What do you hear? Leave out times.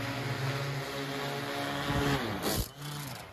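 The many propellers of the Cyclocar Flyter multirotor prototype whirring together as a steady layered hum with a hiss of rotor wash.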